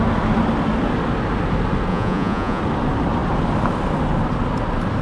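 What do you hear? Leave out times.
Street traffic.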